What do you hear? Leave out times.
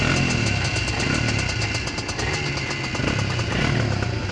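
Two-stroke Honda ATC three-wheeler engines idling close by, the engine note rising and falling a little now and then.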